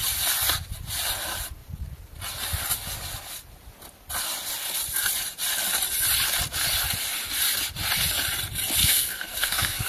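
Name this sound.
trowel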